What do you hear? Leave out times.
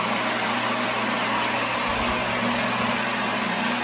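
A steady rushing noise with a low hum underneath, unchanging in level.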